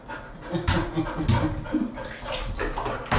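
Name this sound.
water splashing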